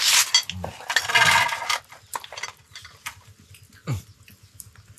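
Dishes and chopsticks clinking, with short noisy bursts in the first two seconds and a brief falling call about four seconds in.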